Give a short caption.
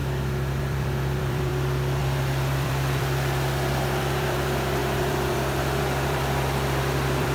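A machine's engine running at a steady speed: an even, low drone with a constant hum.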